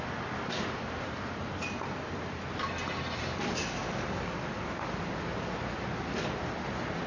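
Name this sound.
tennis ball machine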